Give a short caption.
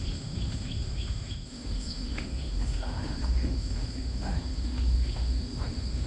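Insects trilling in steady high-pitched tones, with bursts of rapid pulsed chirping, over a low background hum. A few faint taps and knocks are scattered through it.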